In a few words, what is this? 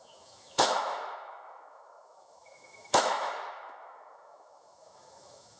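pistol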